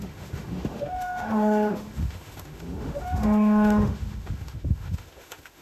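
Black cattle mooing: the end of one moo at the start, then two long moos about two seconds apart, the last the loudest.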